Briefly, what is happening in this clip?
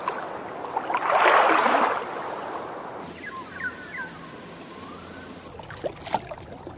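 Ducks quacking.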